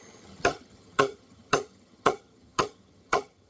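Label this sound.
chopping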